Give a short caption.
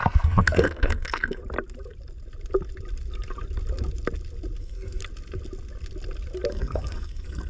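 Muffled underwater sound around freedivers: a steady low water rumble with bubbling and gurgling and many scattered clicks and crackles.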